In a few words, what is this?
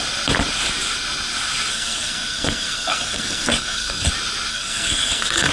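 plastic bag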